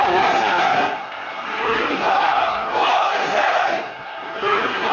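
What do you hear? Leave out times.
Football supporters chanting in unison in a stadium stand.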